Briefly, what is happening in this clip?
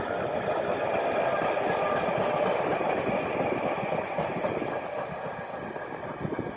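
Empty container flat wagons of a long freight train rolling past at speed, wheels clattering over the rails in a continuous dense rumble.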